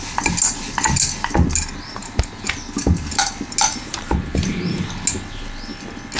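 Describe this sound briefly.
Wooden rolling pin rolling out paratha dough on a wooden chakla board, making repeated light wood-on-wood clicks and knocks as the pin and board shift.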